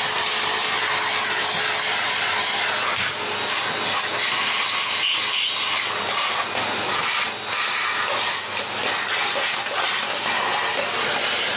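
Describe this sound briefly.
Vacuum cleaner running, its hose sucking dust and debris off a dirty old upright Hoover.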